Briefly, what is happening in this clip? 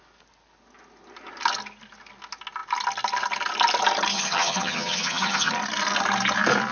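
Sprinkler supply pipe being drained at a valve.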